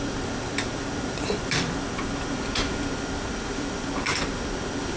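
Steady low hum of a desktop computer running through its boot screen, with four sharp clicks about a second apart, the loudest about one and a half seconds in.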